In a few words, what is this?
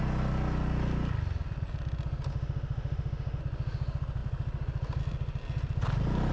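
motorcycle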